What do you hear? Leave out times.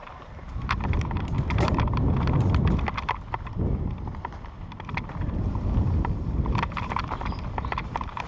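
Mountain bike ridden fast along a bumpy dirt singletrack: chain and frame rattling and clicking over roots and ruts, with wind rumbling on the camera microphone that rises and falls with speed.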